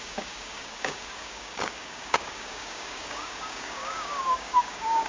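A steady outdoor background hiss with a few soft knocks in the first half. Then, from about three and a half seconds in, someone whistles a short wavering run of gliding, held notes.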